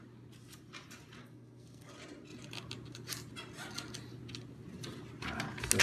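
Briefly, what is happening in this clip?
Sheets of paper being handled and a written sheet slid away.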